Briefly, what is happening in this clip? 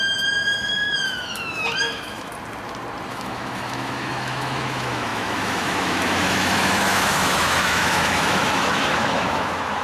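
Emergency vehicle siren: a wail that glides up in pitch, holds.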